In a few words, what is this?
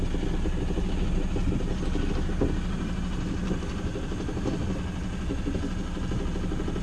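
boat engine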